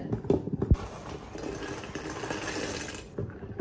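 A wooden spatula stirring pasta in water inside a stainless-steel electric kettle, knocking against the metal side a few times, loudest about a second in, with a steady hiss for about two seconds in the middle.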